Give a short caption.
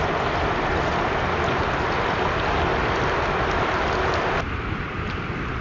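Outdoor wind and river noise: a steady low rumble of wind on the microphone with the rush of moving river water.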